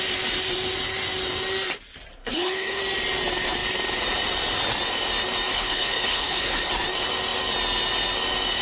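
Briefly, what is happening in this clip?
Cordless drill with a cleaning attachment running steadily against a rusty iron valve handwheel.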